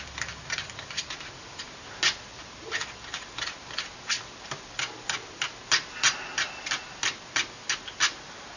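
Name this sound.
stirring fork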